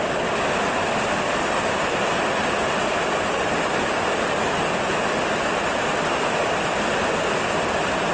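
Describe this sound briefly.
Heavy rain falling steadily: a loud, even hiss with no breaks.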